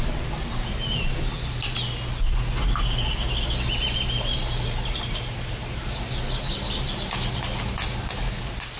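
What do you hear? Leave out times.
Small birds chirping and calling in short rising and falling notes, over a low steady hum, with a few sharp clicks scattered through.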